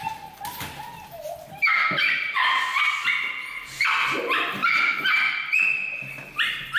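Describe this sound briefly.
Pet skunks squeaking in excitement.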